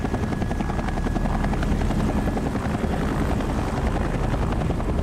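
Helicopter in flight, a steady, rapid beating of its rotor.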